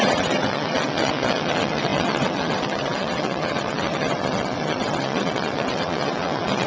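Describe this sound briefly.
Rough storm surf breaking on the rocks of a seawall, mixed with wind buffeting the microphone.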